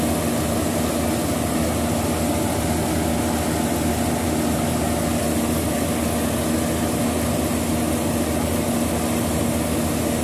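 Yanmar rice combine harvester's diesel engine and machinery running at a steady pitch while it unloads threshed paddy through its auger spout.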